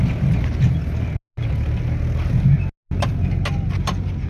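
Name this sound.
tractor engine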